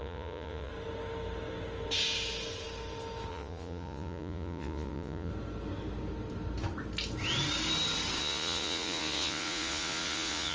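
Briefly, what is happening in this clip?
Flush cycle of an LIRR M7 railcar's stainless-steel toilet: several loud hissing rushes of rinse water and suction.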